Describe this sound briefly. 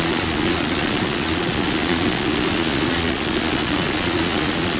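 Steady rushing of a river in flash flood (kepala air), fast high water pouring around boulders.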